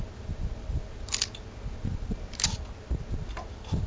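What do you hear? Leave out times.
Teeth being scrubbed with a manual toothbrush.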